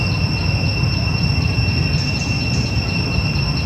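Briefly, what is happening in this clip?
Insects trilling in a steady, high-pitched chorus that does not let up, over a low steady rumble.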